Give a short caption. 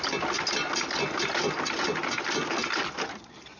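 Hand tools working on metal.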